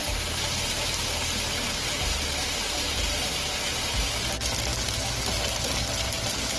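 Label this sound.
frying chicken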